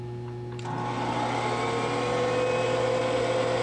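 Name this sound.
welding positioner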